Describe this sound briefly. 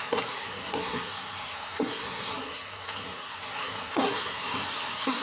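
Wooden spatula stirring grated coconut and palm-sugar syrup in a wok, with a steady sizzle as the mixture cooks down until dry. Irregular sharp knocks and scrapes of the spatula against the pan.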